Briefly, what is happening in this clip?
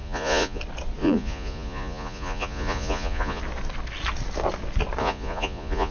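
Crisp crunching and wet chewing of stuffed cucumber kimchi, picked up close by an eating-sound microphone.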